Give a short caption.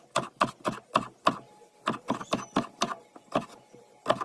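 Kitchen knife chopping tomatoes on a wooden cutting board.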